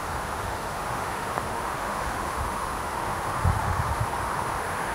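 Outdoor ambience of crickets chirring steadily in the grass, a thin high even tone over a soft steady hiss, with light wind buffets on the microphone.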